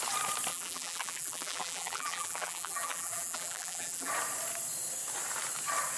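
Footsteps crunching and scraping over loose rocks and gravel of a creek bank, irregular and thinning out in the second half, over a steady high hiss.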